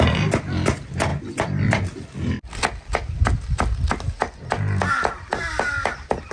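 A knife chopping on a cutting board in a steady rhythm, about three strokes a second. An animal calls briefly near the start and again about five seconds in.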